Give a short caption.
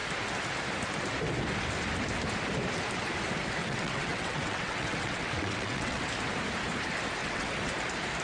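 Steady rain, an even hiss of falling water with a few brief low rumbles.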